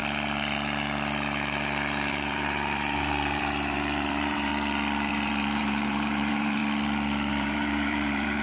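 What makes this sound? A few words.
tractor engine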